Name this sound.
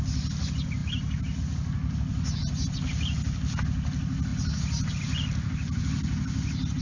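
bird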